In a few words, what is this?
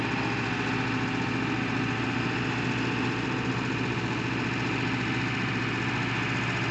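vehicle engine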